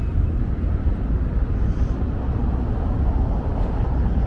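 Steady low outdoor rumble with no distinct events, heaviest in the deep bass.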